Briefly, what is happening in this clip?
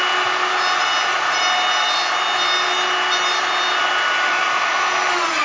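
Plunge router running and cutting a shallow hinge recess into softwood: a steady high whine over the noise of the cut, its pitch wavering slightly.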